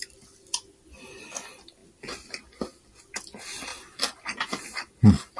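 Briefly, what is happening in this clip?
Close-miked chewing of mouthfuls of Chinese takeout fried rice and fried chicken: irregular wet clicks and crunches with no steady rhythm.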